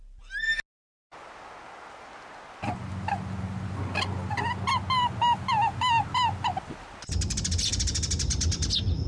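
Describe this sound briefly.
A string of different animal sounds cut one after another.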